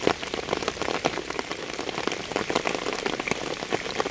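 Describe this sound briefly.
Steady rain falling on a surface, a dense, irregular spatter of individual drop ticks over an even hiss.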